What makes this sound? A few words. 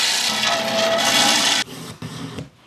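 power tool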